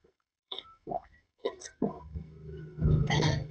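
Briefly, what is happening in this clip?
Close-miked mouth sounds of drinking water: swallows and wet mouth clicks.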